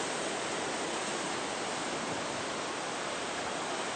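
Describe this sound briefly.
Steady rushing noise of sea surf and wind.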